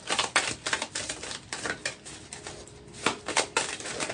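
Oracle cards being shuffled and drawn from a deck by hand: an irregular run of quick, light clicks and snaps of card stock.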